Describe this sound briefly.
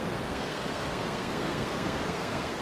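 Steady, even rushing noise with no breaks or swells, like running water or hiss.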